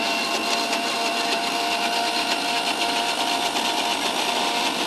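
Electric mixer grinder with a steel jar running at full speed, blending cooled curry and almonds: a loud, steady high motor whine that is switched off right at the end and starts to wind down.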